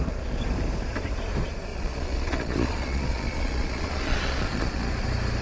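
BMW R 1200 GS flat-twin motorcycle engine running steadily while riding along the road.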